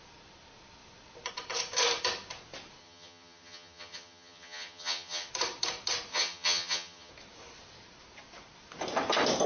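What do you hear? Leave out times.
Clicks and clinks of small steel bolts and hardware being handled and fitted through a steel plate into a drive shaft collar, in clusters of rapid ticks.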